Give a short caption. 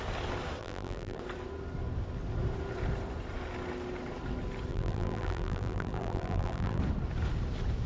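Wind buffeting a GoPro's microphone while skiing downhill, with skis scraping over groomed snow.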